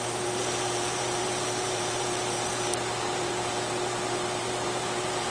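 A steady electrical hum over a hiss, with a faint high whine that stops about three seconds in.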